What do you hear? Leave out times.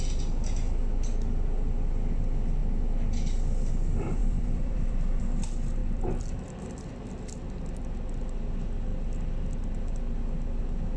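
Inside a MAN A22 city bus under way.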